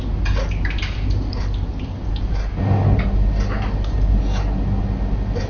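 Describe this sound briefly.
Kitchen background.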